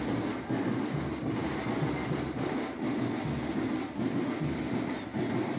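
Marching-band drums, snares and bass drums, playing a loud, steady, driving rhythm.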